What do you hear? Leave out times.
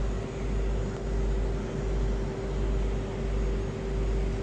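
New tugboat under way: its engines run with a loud, steady low rumble and hum over the churning of the propeller wash behind the stern.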